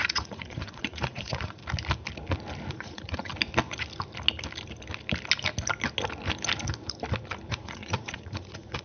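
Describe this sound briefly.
Close-up chewing of raw baby squid sashimi.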